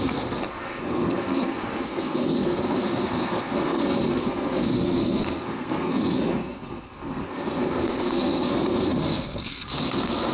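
Skis scraping and carving across hard-packed snow through linked turns, the rasp swelling and fading with each turn about once a second, over steady wind rush on the microphone.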